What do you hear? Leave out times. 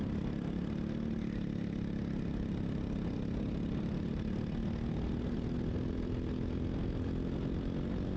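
Racing kart engine heard onboard at race pace.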